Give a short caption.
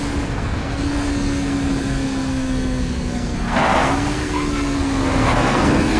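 BMW sedan driven hard at speed.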